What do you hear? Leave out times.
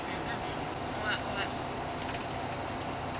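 Steady low drone of a coach bus running, heard from inside the passenger cabin, with a few faint short voice sounds over it.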